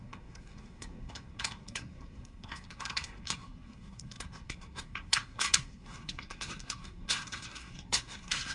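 Hand scissors snipping thin metal from a green can. The snips and small metallic clinks come irregularly, some singly and some in short quick runs.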